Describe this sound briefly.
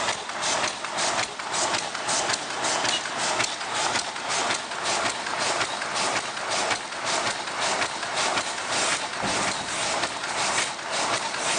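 Automatic paper cup forming machines running, with a fast, even rhythm of mechanical clacks over a steady machine hum.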